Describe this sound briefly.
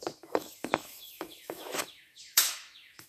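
Hockey stick blade clacking and scraping on a homemade shooting pad as pucks are stickhandled and shot, in repeated flurries of sharp clacks and knocks.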